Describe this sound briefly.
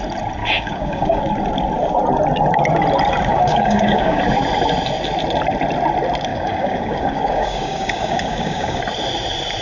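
Muffled underwater sound picked up by a GoPro in its waterproof housing.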